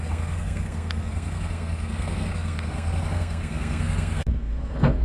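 Vehicle engine idling steadily with a low hum, cut off abruptly near the end, followed by a few knocks.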